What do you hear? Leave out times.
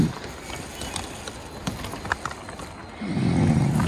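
A person snoring.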